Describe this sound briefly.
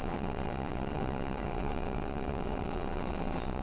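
Volvo B7RLE single-deck bus's six-cylinder diesel engine running steadily, heard from inside the passenger saloon, with a constant hum over the engine note.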